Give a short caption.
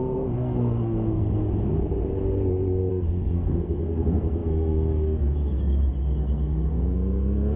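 Motorcycle engine running in slow traffic, its pitch rising and falling with the throttle several times.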